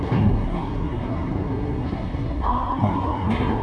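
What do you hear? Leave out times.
Racquetball rally in an enclosed court.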